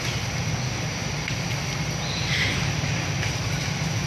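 Steady outdoor forest background with a low hum, broken by one sharp click about one and a half seconds in and a faint short chirp a little later.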